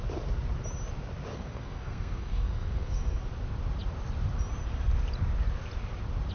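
Outdoor insect ambience: a steady high-pitched drone of insects, with a few short high chirps and a low rumble underneath.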